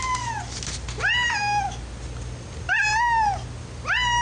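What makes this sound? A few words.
cat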